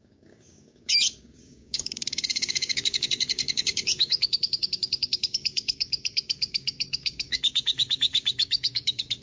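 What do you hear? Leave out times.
Lovebird chattering.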